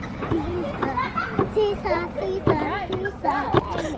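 Young children's high-pitched voices chattering and calling out in playground play, with a few short knocks in between.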